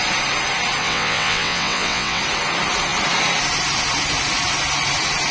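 Vertical band sawmill running steadily: an even, high rushing whir from the spinning blade and drive, with a faint low hum underneath and no cut under way.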